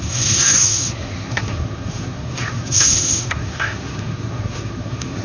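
Felt-tip marker handled and set to paper, with a few faint ticks. Two short hissing sounds stand out, about half a second in and again about two and a half seconds in.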